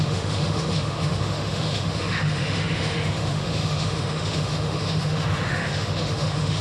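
Steady rushing noise with a low hum: a kitchen range hood fan running, with chicken frying in oil in the pan on the stove.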